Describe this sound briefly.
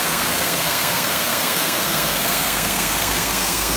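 Small waterfall pouring over rocks and a stone wall into a pool: a steady rush of falling water.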